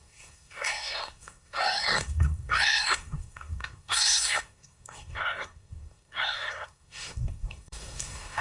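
A kitten mewing as it is tickled on its belly: about six short, high-pitched mews, roughly one a second, each rising then falling in pitch.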